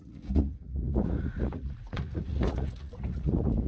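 Wind buffeting the microphone aboard a small open skiff, with knocks and thumps against the boat's hull; the loudest is a low thump about half a second in.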